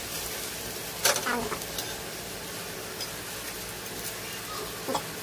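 Omelette frying on a flat griddle pan with a steady faint sizzle, and a few short clinks and scrapes of a metal spatula against the pan, the loudest about a second in.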